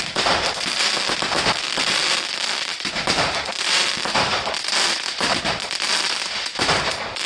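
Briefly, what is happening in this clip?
Two Black Cat Lawman 25-shot Roman candle cakes firing together: a rapid, unbroken run of shots with crackling stars.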